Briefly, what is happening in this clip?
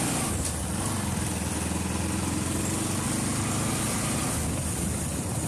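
Motorcycle engine running under the rider, its pitch rising and falling with the throttle, with wind buffeting the microphone.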